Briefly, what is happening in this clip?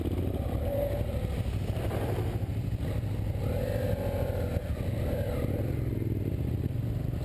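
BMW F 800 GS parallel-twin engine running under way as the motorcycle rides a rough dirt track, the throttle rising and easing at times.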